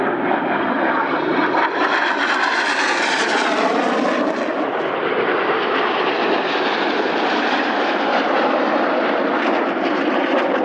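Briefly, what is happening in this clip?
BAE Hawk T1 jets flying a display pass, their turbofan engines running loud and steady.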